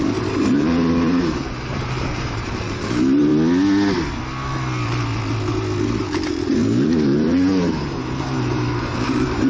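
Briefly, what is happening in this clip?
Kawasaki KX250XC two-stroke dirt bike engine revving up and falling back over and over as the throttle is worked.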